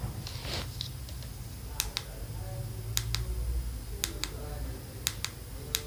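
Scattered sharp clicks, several in close pairs (about eight in all), over a low steady hum, with faint voices in the background around the middle.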